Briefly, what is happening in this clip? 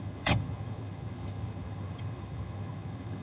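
Irregular plastic clicks, taps and small snaps as the old grommet strips are handled and pried off a Head Elektra Pro tennis racket frame.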